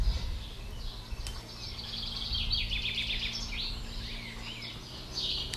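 Songbirds chirping and singing faintly in short repeated phrases over a quiet, steady outdoor background.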